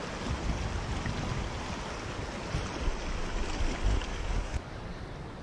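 River water rushing between granite boulders, with wind buffeting the microphone in gusts. Near the end the rushing hiss drops away, leaving mostly low wind rumble.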